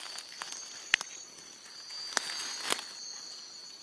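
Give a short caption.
Night insects chirring in steady high-pitched tones.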